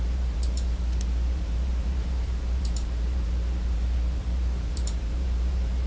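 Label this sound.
computer mouse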